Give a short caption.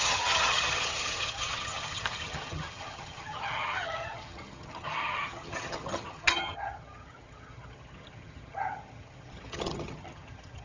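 Sliced onion and garlic sizzling in hot oil in a metal pot as they are sautéed and stirred.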